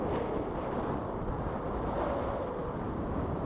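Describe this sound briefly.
Wind rushing over an action camera's microphone on a tandem paraglider in flight: a loud, steady rumble.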